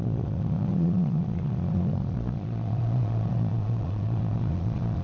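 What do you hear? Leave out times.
Boat engine running under way.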